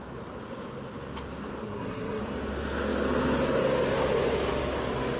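An old cat purring loudly, a steady low rumble that grows louder about two and a half seconds in.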